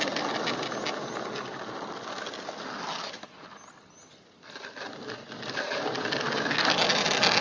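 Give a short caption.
Skateboard wheels rolling on rough asphalt.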